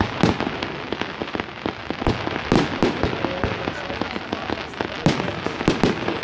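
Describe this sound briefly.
Fireworks: a dense, continuous crackling.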